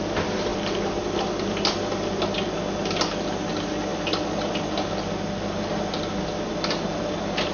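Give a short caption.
Model tram locomotive on a Halling motor bogie, with model wagons, running slowly along the layout track: a steady low hum under many irregular small clicks and ticks from the wheels on the track.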